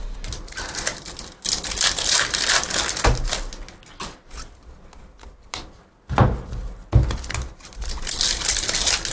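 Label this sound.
card pack wrapper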